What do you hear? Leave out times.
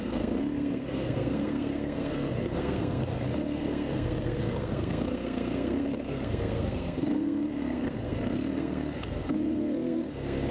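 Dirt bike engine running hard, its pitch rising and falling over and over as the throttle is worked.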